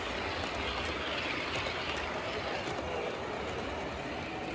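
Model trains running on a layout: a steady rolling rumble of wheels on track, with a light clickety-clack over the rail joints.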